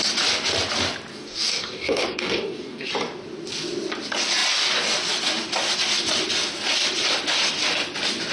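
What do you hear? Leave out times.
Paintbrush scrubbing Gripper primer onto a pink foam board in runs of quick, scratchy strokes.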